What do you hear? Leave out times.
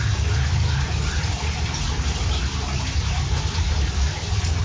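White-rumped shama (murai batu) singing.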